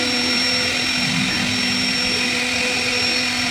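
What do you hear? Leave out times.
CNC router spindle running with a steady high whine as its fine engraving bit cuts grooves into a wooden door panel for a 2D carving.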